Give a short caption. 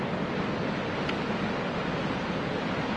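Steady rushing hiss of flowing creek water.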